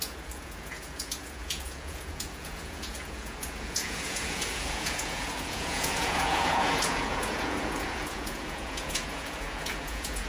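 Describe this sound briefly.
Steady rain falling.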